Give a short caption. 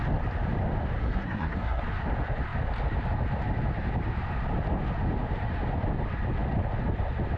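Steady rush of wind and road noise from a road bike moving at race speed.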